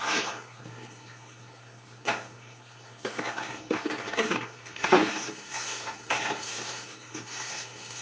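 Household items being handled: a couple of sharp knocks, then a run of irregular clattering and rustling from about two and a half seconds in, over a faint steady hum.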